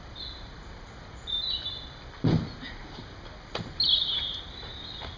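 A climber dropping off the boulder and landing with one heavy thud about two and a half seconds in. Birds sing on and off throughout.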